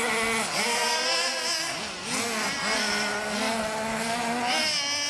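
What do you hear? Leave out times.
Several radio-controlled off-road cars' small engines revving up and down as they race around a dirt track, their pitches rising and falling and overlapping.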